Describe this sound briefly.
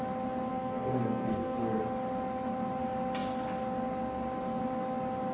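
Steady electrical hum made of several high, even tones.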